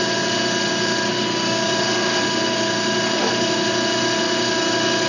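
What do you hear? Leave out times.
Electric motor and pump of a diesel fuel filter cart running steadily, pumping diesel through the pre-filter and coalescer: an even hum with several constant whining tones that do not change in pitch.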